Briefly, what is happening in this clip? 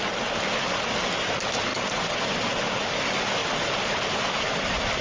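A small creek running steadily with a constant rush of water, and a few faint clicks now and then.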